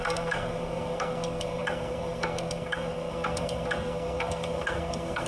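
Jones & Shipman 1307 cylindrical grinder's wheelhead infeed clicking as it plunge-feeds: sharp ticks that slow early on from several a second to about two a second as the feed rate is turned down. Under them runs the steady hum of the machine's motors and hydraulics.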